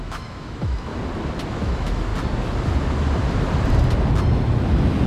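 Surf washing in and breaking against the jetty's boulders, with wind rumbling on the microphone. The rush grows louder over the first few seconds, and a few small clicks sit on top.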